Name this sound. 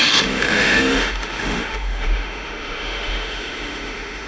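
dirt bike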